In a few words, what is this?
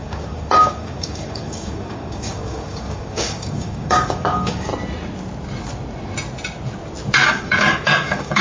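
tyre lever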